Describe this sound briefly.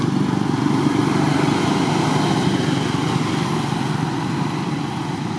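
A motor vehicle running past.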